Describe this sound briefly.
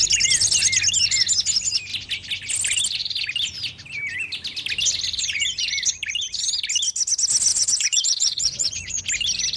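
A bird-lure recording of many small birds chirping and trilling at once in a noisy, busy chorus of high calls, with fast trills and short repeated chip notes.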